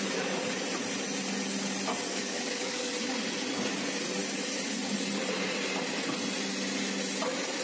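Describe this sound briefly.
Roof sheet crimp-curving machine running, its crimping rollers working a corrugated metal roofing sheet into a curve: a steady mechanical noise with a low hum and a few faint clicks.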